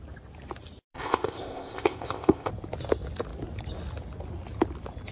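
Rhesus macaques chewing and cracking dried corn kernels: irregular sharp clicks and crunches, with a brief gap about half a second in.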